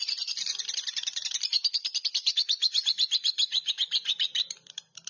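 Young lutino lovebird's ngekek: a long, unbroken, high-pitched chattering trill of about a dozen notes a second. It falters briefly about four and a half seconds in, then picks up again.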